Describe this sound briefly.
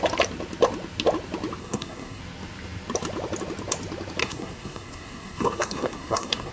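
Air blown through a drinking straw into the water of a small Sea Monkey tank, bubbling in several bursts of quick pops to aerate the water.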